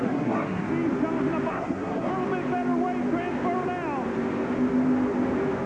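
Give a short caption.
Multi-engine modified pulling tractor running at full throttle as it drags the weight sled down the track, its engines holding a steady, even tone, with voices over it.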